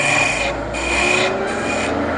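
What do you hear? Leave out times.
A quarter-inch square scraper cutting inside the centre hole of a wooden knob spinning on a wood lathe, deepening the bore: a dry scraping in about six passes with short breaks. A low hum from the lathe runs under the later passes.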